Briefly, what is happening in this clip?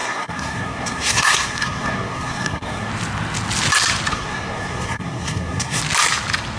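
Softball bat striking pitched softballs.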